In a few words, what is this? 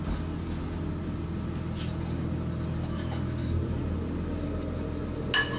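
hum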